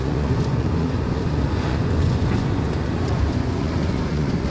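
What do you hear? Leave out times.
Steady low rumble of tyre and engine noise inside a Hyundai car's cabin at cruising speed.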